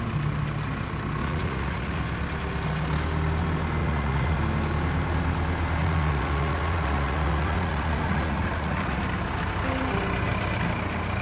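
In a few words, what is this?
vehicle engine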